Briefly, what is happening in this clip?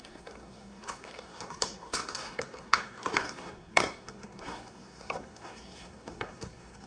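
Cardboard Funko Pop box being handled and opened: irregular clicks, taps and scrapes of cardboard.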